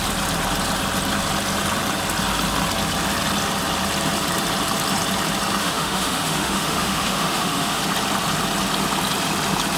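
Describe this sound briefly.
Steady motor hum of the pump driving a whirlpool tank.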